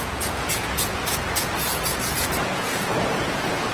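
Steady hiss of heavy rain falling, with a quick run of light clicks in the first couple of seconds.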